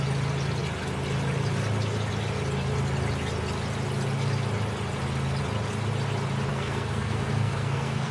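Small pond waterfall pouring and trickling steadily, over a low steady drone from the neighbours' landscaping machinery.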